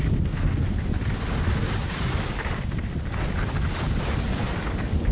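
Wind buffeting the microphone of a camera carried by a downhill skier, with the hiss of skis sliding over snow. The hiss swells and eases.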